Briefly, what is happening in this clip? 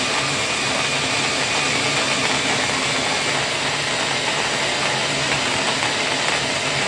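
Makita 18V cordless drill running steadily as it turns the burrs of a manual coffee grinder, grinding coffee beans.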